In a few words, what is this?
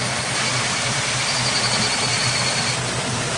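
animal call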